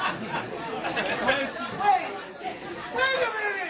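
Several people talking over one another: overlapping chatter with no single voice clear.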